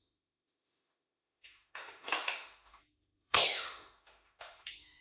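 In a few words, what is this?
battery pack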